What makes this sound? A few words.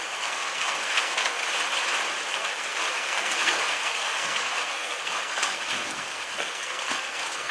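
rain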